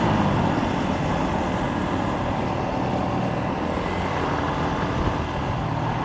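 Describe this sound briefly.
Single-cylinder engine of a Yamaha Sniper 150 motorcycle running under way, with wind and road noise on the helmet microphone.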